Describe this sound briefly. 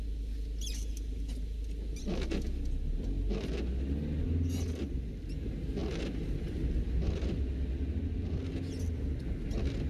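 Inside a car on the move: a steady low engine and road rumble.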